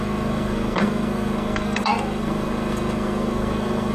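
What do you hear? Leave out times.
Hammer striking a chisel driven into a wooden boat's hull planking to knock out rotten planks. The blows come in groups of sharp strikes.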